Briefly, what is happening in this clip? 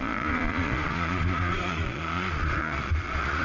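Motocross dirt bike engine heard from on board while racing, revving up and down repeatedly as the rider works the throttle and gears.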